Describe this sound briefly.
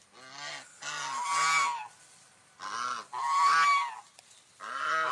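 Swan honking calls.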